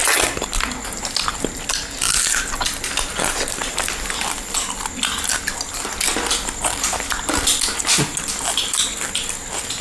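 People eating chicken curry and rice with their hands: chewing, with many short clicks and brief noises from mouths, fingers and plates, and two louder short noisy sounds about a half and two and a half seconds in.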